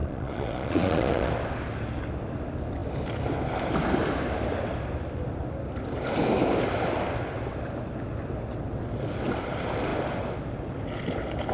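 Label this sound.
waves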